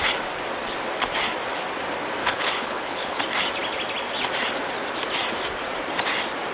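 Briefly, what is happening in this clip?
Small knife slicing through crisp green onion stalks held over a bowl.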